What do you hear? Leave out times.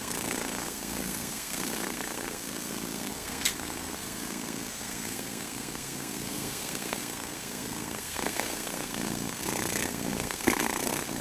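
Ragdoll kitten purring steadily, close up.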